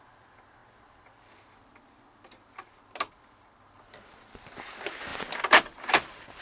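Small clicks and scraping from a pocket screwdriver and plastic parts as the dash light bar's retaining tabs are pushed in: two sharp clicks about halfway through, then a busier run of clicking and rattling with two loud snaps near the end.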